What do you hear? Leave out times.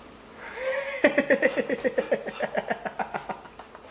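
A man laughing loudly in two long bouts of rapid "ha-ha-ha" pulses.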